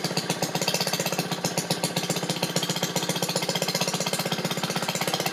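Maytag washing machine's small two-stroke gasoline engine running steadily with a rapid, even popping exhaust, under light load with the agitator switched off.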